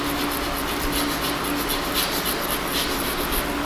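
Chalk writing on a chalkboard: a string of short scratchy strokes as letters are written by hand, over a steady low hum.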